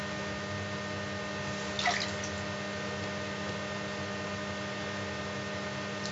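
Bath water lapping faintly as hands and a bearded dragon move in a shallow tub, with one small splash about two seconds in, over a steady low hum.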